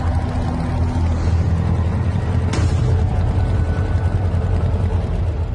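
Motorcycle engine running with a steady low drone, a little louder in the middle, and a single sharp click a little under two and a half seconds in.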